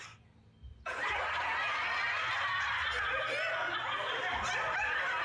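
Many voices laughing together, a dense steady crowd laugh that starts suddenly about a second in after a short quieter spell.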